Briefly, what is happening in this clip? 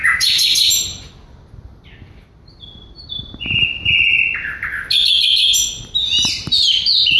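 Oriental magpie-robin (magpie shama) singing: varied phrases of clear whistles, buzzy notes and rapid trills.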